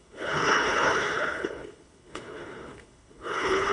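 A man breathing audibly through his nose: two long breaths, the second starting about three and a half seconds in.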